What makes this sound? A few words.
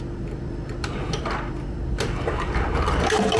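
ice dispenser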